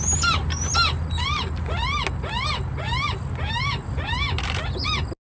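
A small hawk in the hand calling over and over, about two rising-and-falling cries a second, the agitated noise these birds make when handled. The sound cuts off abruptly near the end.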